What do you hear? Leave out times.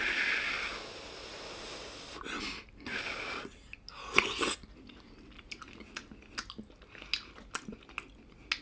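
A man eating a spoonful of ground-meat soup.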